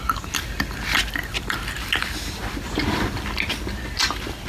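Close-up chewing of ice cream with chocolate chips: quiet mouth sounds broken by a scatter of small, sharp clicks and crunches, the sharpest a little after four seconds.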